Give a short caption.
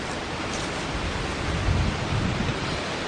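Steady outdoor rushing noise.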